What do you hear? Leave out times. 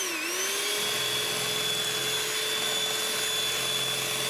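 Electric hand mixer running steadily with a motor whine, its beaters churning a liquid batter of sugar, canola oil and eggs being creamed toward a butter-like consistency.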